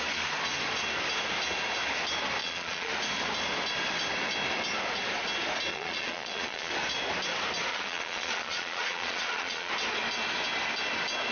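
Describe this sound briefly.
Covered hopper cars of a freight train rolling past at steady speed: a continuous rumbling rush of wheels on rail with a stream of clicks and clacks as the wheels cross the joints.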